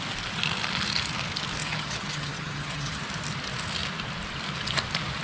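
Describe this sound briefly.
Water running from an improvised plastic-bag faucet with its stopper pulled out, splashing in small irregular spatters over a steady hiss.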